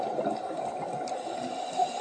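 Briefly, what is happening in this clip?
Steady underwater bubbling and gurgling, the sound of a scuba diver's exhaled air bubbles.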